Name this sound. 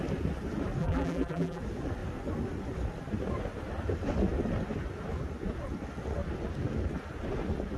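wind noise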